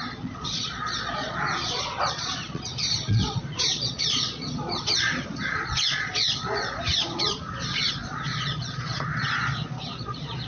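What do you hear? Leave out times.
Birds chirping and calling.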